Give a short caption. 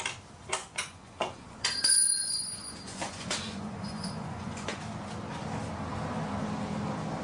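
Irregular clicks, taps and clinks of hands working on a motorcycle's rear fender area, plastic tail parts and metal fittings being handled and pulled loose.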